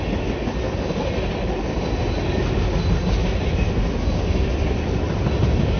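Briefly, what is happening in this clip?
A train rolling past, its wheels clicking steadily over the rail joints with a heavy low rumble, the sound holding at an even level throughout.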